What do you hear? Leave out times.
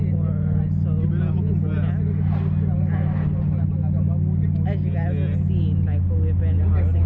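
A bus engine drones steadily inside the cabin. Its pitch shifts with gear changes.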